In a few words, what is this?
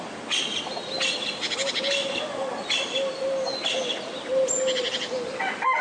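birds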